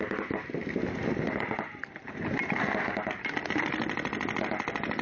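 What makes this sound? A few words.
paintball marker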